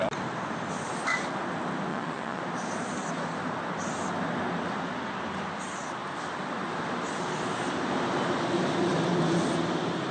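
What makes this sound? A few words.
spray paint can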